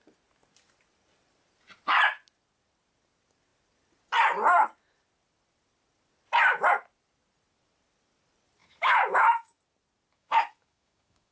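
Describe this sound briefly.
Six-month-old Havanese-poodle mix puppy play-barking: loud, sharp barks, singly and in quick pairs.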